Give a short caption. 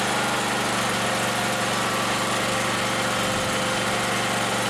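Portable generator's small combustion engine running steadily at constant speed just after an electric start.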